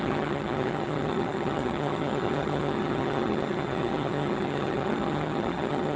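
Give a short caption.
Steady mechanical hum of a car ferry's machinery heard from on deck. Several fixed tones sit over a low, evenly pulsing throb.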